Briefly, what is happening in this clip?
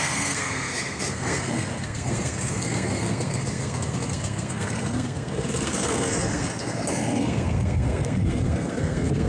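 Several motorcycle engines running and revving up and down as the bikes ride around, the engine pitch rising and falling repeatedly.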